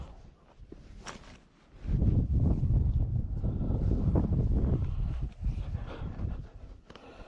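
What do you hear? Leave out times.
Wind buffeting the microphone in irregular gusts, with rustling and handling noise as a rabbit is worked out of a nylon long net.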